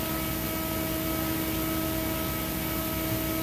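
A faint, steady electrical hum with hiss from a live band's sound system: one held pitch with its overtones, unchanging.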